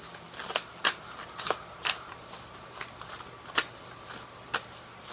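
A tarot deck being shuffled by hand: faint, irregularly spaced soft clicks and ticks of the cards against each other.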